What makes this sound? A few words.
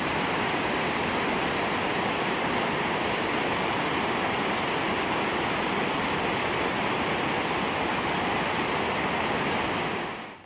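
stream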